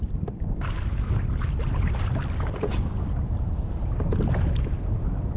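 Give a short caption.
Wind buffeting the microphone over choppy sea, with small waves lapping and slapping against a kayak hull in an uneven, continuous rush.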